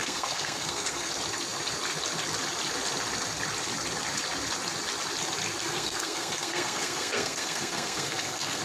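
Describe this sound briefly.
Chepa shutki and vegetable curry simmering in a pot on a gas stove: a steady bubbling hiss.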